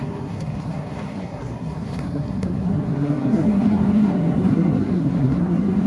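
Mercedes-Benz Citaro facelift city bus's engine idling while the bus stands still. The low hum swells louder about three seconds in.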